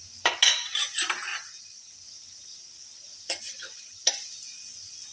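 A steel spoon clinks and scrapes against a metal kadhai while gulab jamun balls are turned in hot ghee, over a faint steady sizzle of frying. There is a quick cluster of clinks between about half a second and one and a half seconds in, then two more single clinks around four seconds in.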